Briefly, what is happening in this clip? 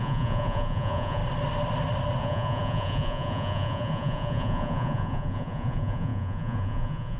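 Husqvarna motocross bike's engine running continuously under changing throttle while riding a dirt track, heard up close from the rider's seat.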